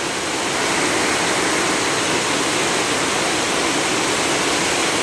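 Heavy rain pouring down: a loud, steady hiss with no let-up.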